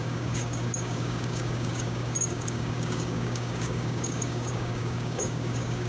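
Steady low machine hum, with light metallic clicks and ticks as compressor head bolts are handled by gloved hands, and one sharper click about five seconds in.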